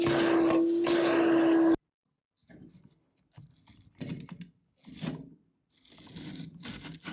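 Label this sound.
vacuum cleaner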